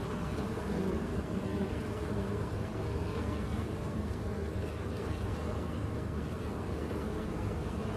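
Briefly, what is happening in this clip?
Honey bees buzzing at a hive entrance, many flying in and out at once, a steady, dense hum of wings. This is heavy foraging traffic of returning pollen collectors.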